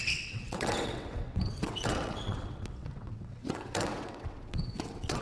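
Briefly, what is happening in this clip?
Squash rally.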